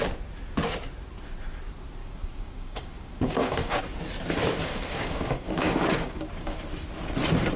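Cardboard box flaps being folded back and rubbed by hand, with scrapes and short knocks as a radio is shifted and lifted out of its packing box; the sharpest knocks come about three seconds in and near the end.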